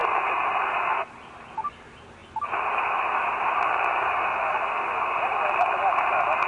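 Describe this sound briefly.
Elecraft KX2 transceiver's speaker playing 20-metre sideband band noise.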